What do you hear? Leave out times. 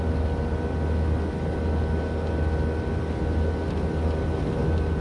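Jet boat's outboard motor running steadily at speed under way upriver: a constant deep drone with a steady higher whine on top, over the rush of water past the hull.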